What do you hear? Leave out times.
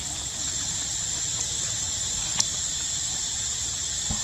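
Steady outdoor background noise: a low rumble under a constant high-pitched whine.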